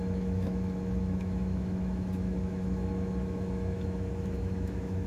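Steady drone of a regional jet's engines at idle, heard inside the cabin while the plane taxis, with a constant low hum and a fainter higher whine over a rumble.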